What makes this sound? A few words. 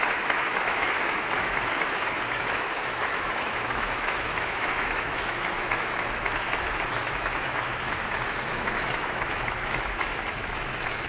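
applause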